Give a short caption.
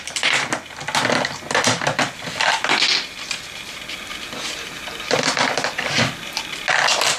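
Hard plastic pieces of a dog treat puzzle clacking and rattling in irregular bursts as a dog noses and pushes its sliding segments and bone-shaped pegs, with a quieter stretch early on before the clatter picks up again.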